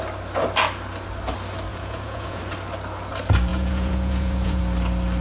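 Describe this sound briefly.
Scattered clicks and knocks of 45 rpm records and the stack arm being handled on the spindle of a 1950s RCA Victor record changer.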